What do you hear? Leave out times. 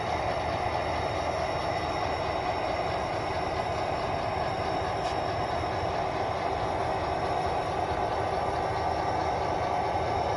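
Model railroad diesel locomotives running slowly along the track, giving a steady mechanical drone with a few faint ticks.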